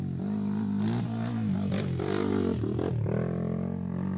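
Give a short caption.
Several trail dirt bikes' engines revving as they climb a muddy trail.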